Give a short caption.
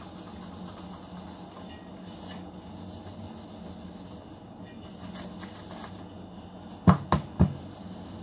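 Round cake pan of cheesecake filling knocked against the countertop in short runs of quick knocks, to level the filling.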